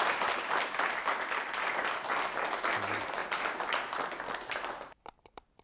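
Audience applauding, a dense patter of many hands clapping that stops abruptly about five seconds in, followed by a few isolated clicks.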